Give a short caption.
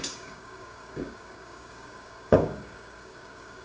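Kitchen items being handled on a wooden worktop.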